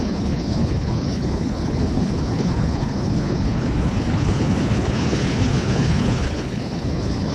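Whitewater rapids of a creek in high flood, rushing loudly and steadily around a kayak running them. The rush turns brighter and hissier for a few seconds around the middle, then eases briefly.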